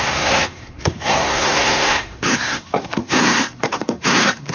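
A timber screed bar dragged in repeated strokes across a loose stone-dust bedding layer, each stroke a gritty scrape, with a few small knocks in the second half.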